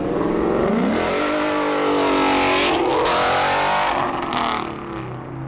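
A Ford Mustang accelerating hard away. The engine revs up, shifts up about two and a half seconds in, revs again, and fades as the car pulls into the distance.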